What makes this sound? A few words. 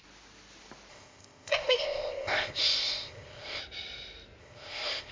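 breathing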